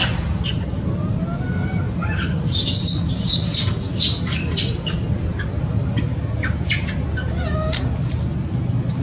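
A burst of high-pitched animal squeaks and squeals about two and a half seconds in, lasting a couple of seconds, with a few sharp chirps later, over a steady low background rumble.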